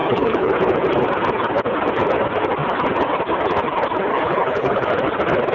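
Yamaha KT100 two-stroke kart engine running, loud and steady, its speed not changing.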